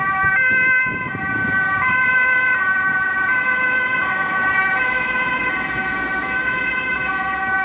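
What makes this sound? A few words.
siren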